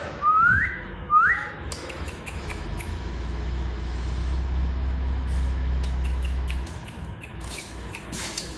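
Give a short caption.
A person whistling to call a dog.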